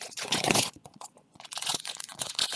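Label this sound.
card pack wrapper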